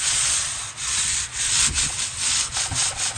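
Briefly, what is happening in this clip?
Flat palms rubbing white tissue paper down onto an inked gel printing plate to pull a print: a dry swishing hiss in quick, uneven strokes.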